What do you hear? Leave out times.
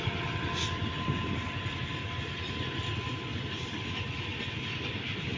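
State Railway of Thailand QSY-class diesel locomotive and a train of empty flat wagons rolling past: engine running and steel wheels rumbling over the rails.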